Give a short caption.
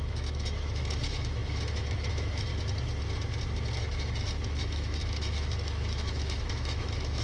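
Kubota B2601 compact tractor's three-cylinder diesel engine running steadily under load while the rear blade pushes snow. Over the engine there is a constant hiss with light crackle from the snow being pushed along.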